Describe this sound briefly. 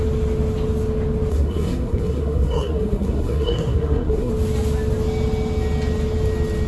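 Volvo B9TL double-decker bus under way, its 9.4-litre Volvo D9B diesel engine and ZF EcoLife automatic gearbox running with a low rumble and a steady whining tone.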